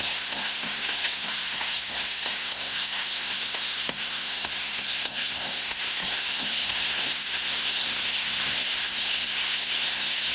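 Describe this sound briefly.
Diced pork belly sizzling steadily in a hot wok as its fat renders out, with occasional light clicks of chopsticks stirring the pieces.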